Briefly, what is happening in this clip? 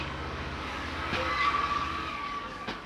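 Class 144 Pacer diesel multiple unit's underfloor diesel engines running under power as it pulls away and passes close by, a steady low drone that grows louder.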